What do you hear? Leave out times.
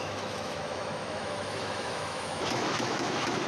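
Gunfire at a demonstration of wheeled armoured fighting vehicles: a long run of rapid, continuous shots.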